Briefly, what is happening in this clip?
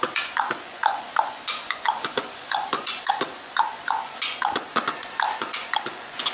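Beatboxing through hands cupped over the mouth: a steady rhythm of sharp clicks and snare-like hits.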